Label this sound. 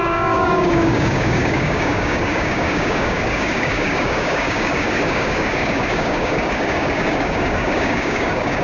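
train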